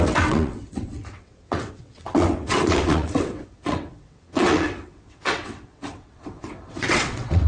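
A cat pouncing on and shoving a cardboard box, with paws scrambling on the floor. It comes as an irregular run of sudden knocks, thumps and scrapes.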